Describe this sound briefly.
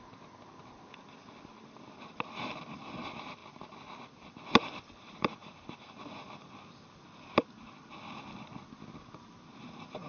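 A hooked largemouth bass thrashing and splashing at the surface close to the bank, in short bursts of splashy noise. Four sharp clicks cut through it.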